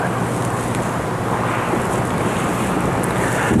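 Steady background hiss with a low hum underneath: the room tone of the church's sound pickup. A man's voice begins right at the end.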